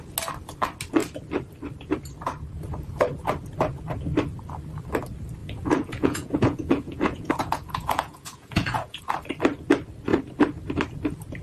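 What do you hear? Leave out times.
Dry clay being chewed and crunched between the teeth.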